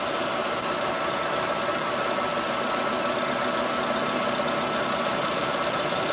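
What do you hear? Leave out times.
Colchester Master metal lathe running steadily while its tool takes a light cleanup cut on a chainsaw cylinder: an even mechanical drone with a steady high whine and a lower steady hum.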